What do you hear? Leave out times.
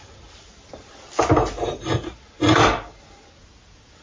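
Hand tools and a steel axe head being handled and set down at a workbench: a handful of separate knocks and clatters.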